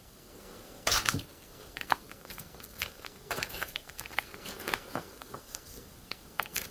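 Small plastic sauce sachets crinkling and being torn open by hand, with a sharp loud rip about a second in, then a run of crackling crinkles.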